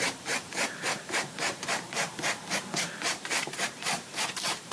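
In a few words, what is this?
paintbrush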